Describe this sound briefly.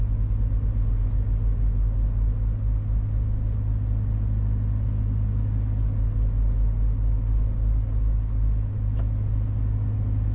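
Truck's diesel engine running steadily while driving, a continuous low drone heard from inside the cab.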